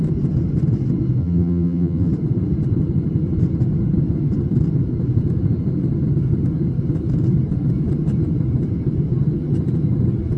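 Steady low rumble of an airliner in flight, heard inside the cabin: engine and airflow noise.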